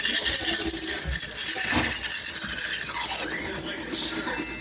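Manual toothbrush scrubbing teeth in quick back-and-forth strokes, a rapid scratchy brushing that turns quieter and more muffled about three and a half seconds in.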